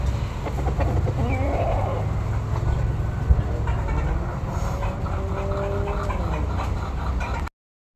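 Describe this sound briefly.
Domestic chickens clucking around the coops.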